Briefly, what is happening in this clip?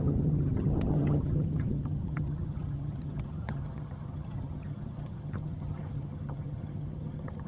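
A motorboat running past a kayak: a steady low engine hum.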